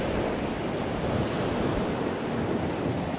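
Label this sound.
ocean waves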